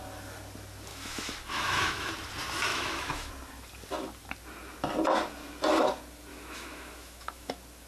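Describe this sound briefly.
Water poured from a glass kettle into a glass mug.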